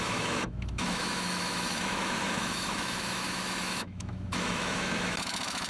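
Impact wrench hammering rapidly at a rusted nut on a trailer axle's bolts, in long loud runs broken by three short pauses.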